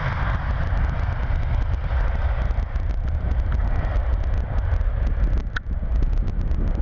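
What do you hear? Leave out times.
Airbus A320-family jet airliner's engines at takeoff power on its takeoff roll.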